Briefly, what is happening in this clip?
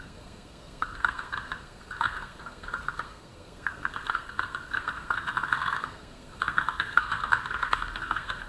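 Typing on a computer keyboard.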